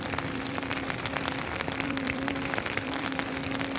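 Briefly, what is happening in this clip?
Brush piles burning in a land-clearing fire, crackling steadily with many sharp pops and snaps.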